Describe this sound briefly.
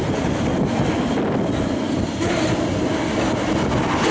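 Long double-stacked container freight train passing, its wagons' wheels running steadily on the rails.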